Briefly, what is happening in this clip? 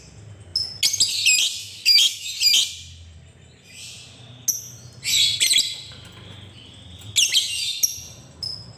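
A caged lovebird chattering in bursts of rapid, shrill notes, sometimes strung into longer unbroken runs of fast chatter. This is the long chattering call that Indonesian keepers call 'ngekek'.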